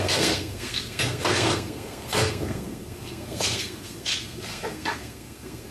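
Scattered sharp knocks and clunks of someone rummaging for a tool: the loudest few come in the first two and a half seconds, then fainter, sparser ones until about five seconds in.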